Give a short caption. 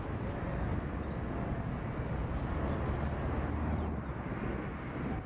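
Steady city street traffic.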